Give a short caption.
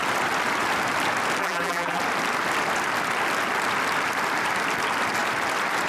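Audience applause.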